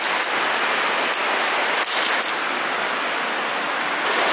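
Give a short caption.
Dry twigs snapping and crackling as thin branches are broken off a dead branch and trimmed with a knife.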